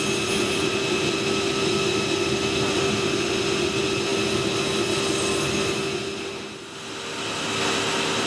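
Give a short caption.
Automated woodworking machinery running steadily.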